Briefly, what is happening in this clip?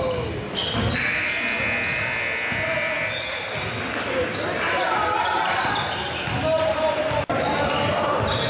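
Live basketball game sound in a gymnasium: a ball dribbling and bouncing on the hardwood court among scattered players' voices and shouts, all echoing in the large hall.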